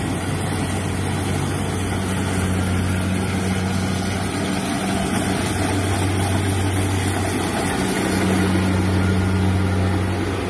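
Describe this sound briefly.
Rice combine harvester running as it cuts and threshes standing rice: a steady engine hum that swells and fades repeatedly, over a constant hiss of the machinery.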